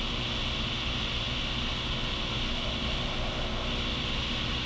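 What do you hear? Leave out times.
Motorcycle engine running at steady cruising speed with wind rushing over the microphone.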